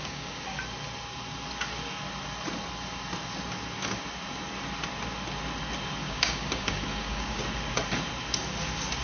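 Small plastic clicks and knocks as parts are handled inside an open Kyocera ECOSYS colour laser multifunction printer, a few scattered early on and a quick cluster in the second half, over a steady hum with a faint high whine.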